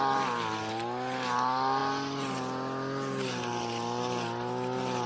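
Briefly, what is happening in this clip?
Engine brush cutter with a circular metal blade cutting weeds.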